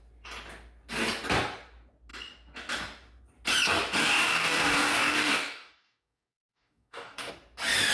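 Power drill driving wood screws to fasten the wooden chip rails onto the table, in a few short spurts, then one longer run of about two seconds, and a last short run near the end.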